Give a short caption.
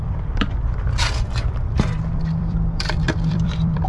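Hard plastic PVC drain fittings clicking and scraping as they are handled, and the cap of a PVC primer can being twisted off, a scatter of short clicks. A steady low hum runs underneath.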